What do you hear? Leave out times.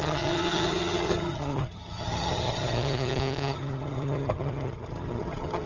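Turbocharged BMW M20 inline-six on individual throttle bodies in an E30, accelerating hard through several gears: the engine note climbs and drops back at each gearshift.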